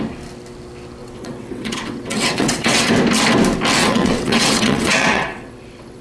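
Hand ratchet with a 9/16 socket turning a lag screw through a steel sliding-door track into the wall. There are about eight quick back-and-forth ratcheting strokes over three or four seconds, starting nearly two seconds in and stopping shortly before the end. The lag is being snugged but left short of fully tight.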